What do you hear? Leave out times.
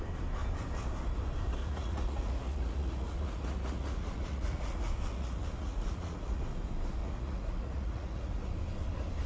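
Freight train of covered hopper cars rolling past at a grade crossing: a steady heavy rumble with the wheels clicking over rail joints in a regular rhythm.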